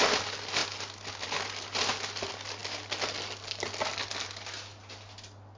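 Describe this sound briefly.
Clear plastic bag of a model kit's runners crinkling as it is handled and opened.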